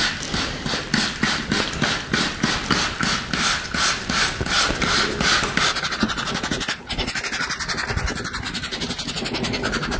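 Hand trigger spray bottle squirting engine cleaner onto an engine block: a long run of quick, even squirts, about three or four a second, with a short break about six and a half seconds in.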